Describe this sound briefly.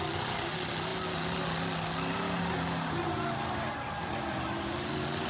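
Several demolition-derby car engines revving hard and unevenly, their pitch rising and falling as the cars push and ram one another, over constant loud arena noise.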